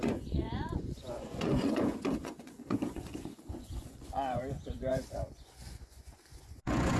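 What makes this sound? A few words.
wind, tractor engine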